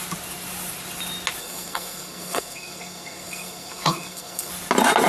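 Sharp clicks and knocks of wooden wing pieces and plastic spring clamps being handled on a workbench while the wings are glued and clamped: a few single clicks, the loudest about three and a half seconds in, then a quick clatter of clicks near the end.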